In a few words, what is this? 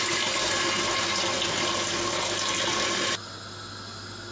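pouring water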